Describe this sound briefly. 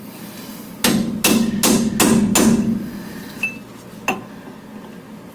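Hammer blows ringing on the steel of a 1985 Dodge W150's Dana 44 front axle, struck to drive the stub axle loose. The blows come in about eight quick bursts of three to six strikes, with short pauses between.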